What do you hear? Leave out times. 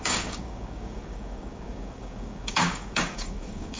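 Sharp, irregular clicks and taps of a small screwdriver and tiny screws against a laptop's plastic and metal parts while the screws are driven in. The clicks come in two runs.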